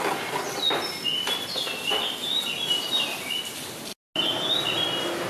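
A small bird chirping a quick run of short high notes, with a few light clicks and knocks as a plastic front fender panel is handled off a scooter's fork.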